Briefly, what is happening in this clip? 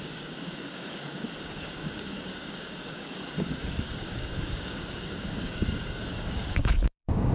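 Steady rush of water pouring over a concrete canal spillway.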